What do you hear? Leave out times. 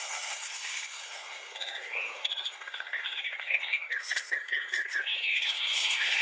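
Forest-soundscape demo clip played through the Samsung Galaxy S9's AKG stereo speakers: birds chirping and insect-like buzzing, with many small clicks and rattles. The sound is thin, with no bass.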